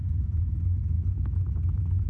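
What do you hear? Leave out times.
Exhaust of a modified 1971 Nissan Skyline 2000GT (KGC10) inline-six on triple carburettors, running steadily at a constant speed with a low, even note from the twin-tip tailpipe.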